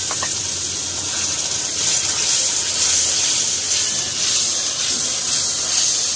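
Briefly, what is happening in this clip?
Ground masala frying in hot oil in a kadhai: a loud, steady sizzle that bursts up just after the spices go into the oil, eases a little.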